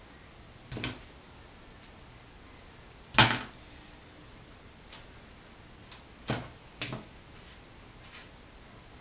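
Close-up handling noise: four sharp clicks and knocks, as from hair tools such as a comb and clips being picked up, snapped or set down, the loudest about three seconds in, over a faint steady hiss.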